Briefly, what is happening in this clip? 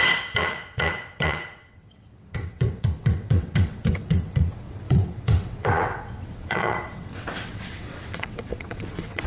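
Ginger being pounded with a pestle in a mortar.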